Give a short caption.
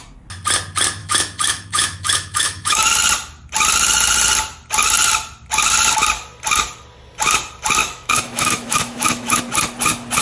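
Electric rug-tufting gun punching yarn into backing cloth in many stop-start bursts: first a quick string of very short pulses.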